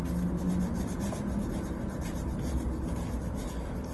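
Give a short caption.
Graphite pencil scratching across paper in many short, irregular sketching strokes, quiet, over a low rumble.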